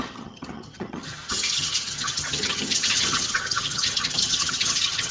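Kitchen faucet turned on about one and a half seconds in, water running into a stainless steel sink and splashing over garlic bulbs rinsed by hand. A few faint handling knocks come before the water starts.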